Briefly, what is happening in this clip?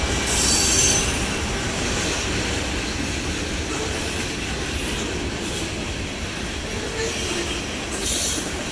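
Freight train cars, mostly covered hoppers, rolling past at speed. The steel wheels on the rail make a steady, loud rumble, broken several times by short, high wheel squeals.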